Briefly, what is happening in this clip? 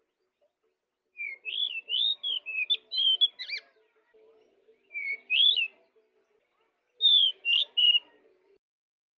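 Pied bushchat (decu) singing.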